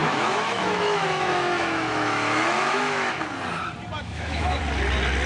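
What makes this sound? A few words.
car engine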